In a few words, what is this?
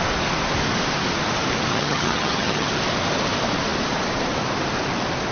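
creek cascade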